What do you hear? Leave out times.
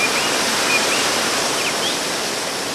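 Steady rushing outdoor ambience, like running water or wind through trees, with a few faint high chirps.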